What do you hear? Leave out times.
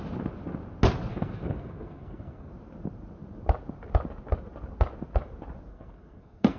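Aerial fireworks bursting.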